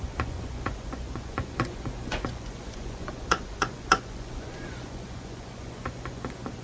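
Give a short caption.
Stylus tip tapping dots of acrylic paint onto a canvas panel: faint, irregular ticks.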